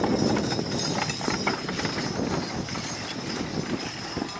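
Hoofbeats of a team of draft horses trotting past pulling a carriage, a run of quick clip-clops with the rattle of harness and wagon over a low rumble. Loudest for the first couple of seconds as the team passes close, then quieter.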